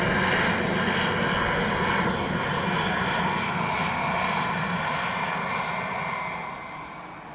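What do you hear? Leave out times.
Twin Pratt & Whitney PT6A turboprops of a Beechcraft King Air 350 running at taxi power as the aircraft rolls past: a steady whine with many held tones over propeller noise.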